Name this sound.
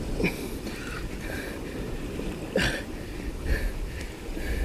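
wind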